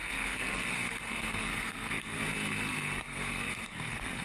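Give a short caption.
Yamaha YZ400F dirt bike's four-stroke single-cylinder engine running.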